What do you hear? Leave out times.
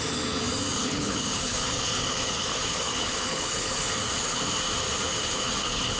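Dental treatment-room equipment running steadily.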